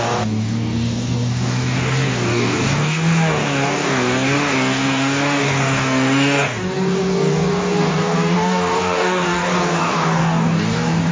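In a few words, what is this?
car engine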